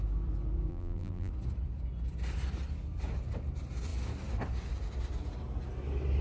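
Steady low engine rumble with a few sharp clicks in the middle.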